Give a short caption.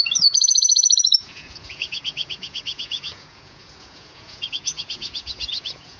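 Goldfinch × canary hybrid (bandouk) singing in a cage.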